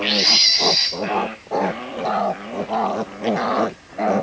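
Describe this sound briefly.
Piglets grunting and squealing.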